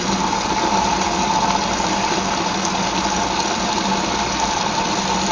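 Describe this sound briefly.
Whirlpool front-loading washing machine starting a rinse cycle: water rushes steadily into the drum through the inlet valve with a steady hum, starting suddenly.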